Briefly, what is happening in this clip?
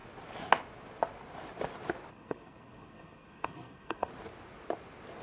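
Small cardboard toy box handled and turned over in the hands: a scatter of light taps and clicks as fingers and the box edges knock and shift, about a dozen of them.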